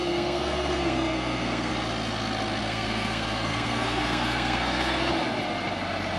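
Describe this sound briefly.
Massey Ferguson 385 tractor's diesel engine working hard pulling a trolley.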